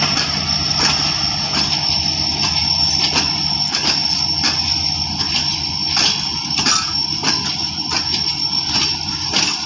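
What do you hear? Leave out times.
Passenger coaches of a departing express train rolling past, the wheels clicking over rail joints, with a thin steady wheel squeal held over a continuous rumble.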